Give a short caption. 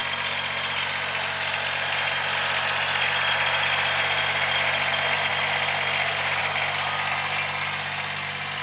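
Kubota BX1880 sub-compact tractor's three-cylinder diesel engine running steadily.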